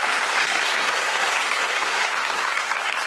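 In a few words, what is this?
applause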